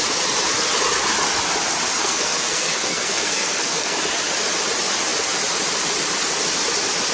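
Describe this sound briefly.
Ranmudu Ella, a small waterfall, pouring into a rock pool: a steady rush of falling water.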